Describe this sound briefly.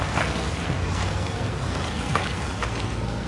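Outboard engine of a center-console boat running steadily as it cruises past, a low drone over a haze of water noise, with a few faint ticks.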